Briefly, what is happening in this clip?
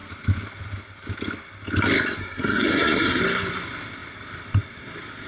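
Adventure motorcycle running along a rough sandy dirt track, with engine and wind noise at the mounted camera.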